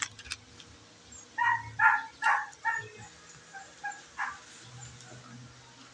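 A dog barking in the background: a quick run of about five barks starting about one and a half seconds in, then a few fainter barks.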